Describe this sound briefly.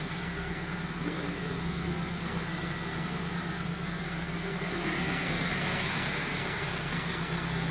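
Petrol engine of a 2017 Mitsubishi Colt T120SS pickup idling steadily.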